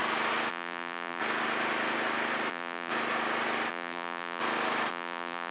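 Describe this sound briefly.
Troy-Bilt Storm 2620 snowblower engine running steadily at full throttle.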